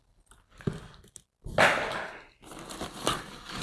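Brown paper plant sleeve rustling and crinkling as a wrapped potted plant is pulled out of a cardboard shipping box, loudest a little under two seconds in.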